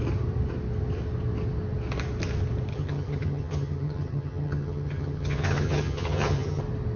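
Irregular soft crackles of a crinkled Ruffles potato chip bag being handled and a chip being chewed, with a denser burst of bag crinkling about five to six and a half seconds in, over a faint steady hum.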